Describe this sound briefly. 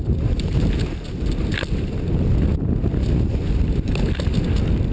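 Wind rumbling on a skier's head-mounted camera microphone during a fast run through deep powder snow, mixed with the rush of the skis through the snow.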